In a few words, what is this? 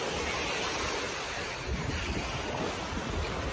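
ocean waves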